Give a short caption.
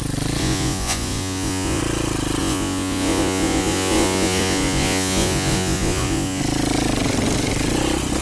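Husqvarna FE 450 single-cylinder four-stroke enduro motorcycle engine. It idles with a low, even chug.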